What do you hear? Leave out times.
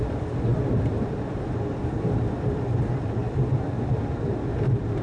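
Passenger coach running along the rails with a steady low rumble and occasional wheel clicks.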